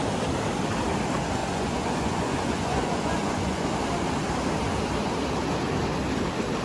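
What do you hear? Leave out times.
Rocky stream rushing steadily over stones and small cascades.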